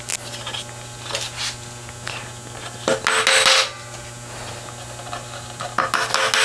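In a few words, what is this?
hammer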